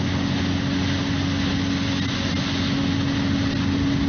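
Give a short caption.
Crane-mounted hydraulic rotary brush cleaner, driven from the crane's hydraulic system, running steadily as it sweeps coal dust residue from the floor of an open gondola wagon: a constant mechanical noise with a steady hum.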